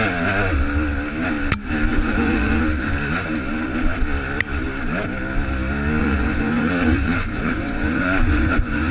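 250 cc enduro dirt bike engine running hard under the rider, its pitch rising and falling with the throttle. Two sharp knocks come through, about one and a half seconds in and again about four and a half seconds in.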